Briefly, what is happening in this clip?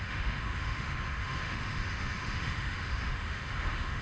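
Wind buffeting the microphone and water rushing along a windsurf board under sail, a steady rumble and hiss.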